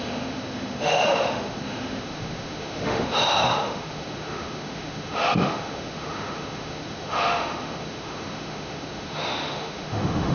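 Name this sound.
breathing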